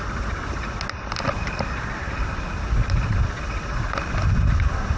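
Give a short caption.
Young jackdaw pecking at a fallen apple on the ground: scattered sharp clicks of its beak over a steady outdoor background hiss.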